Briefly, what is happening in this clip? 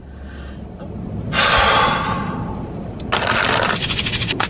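A person getting into a car seat.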